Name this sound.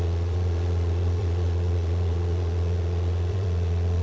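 airplane engine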